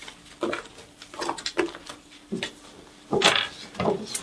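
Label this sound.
knocks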